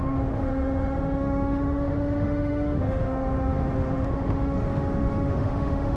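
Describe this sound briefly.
Yamaha R6's inline-four engine running at a steady high note at highway speed. The pitch climbs slowly.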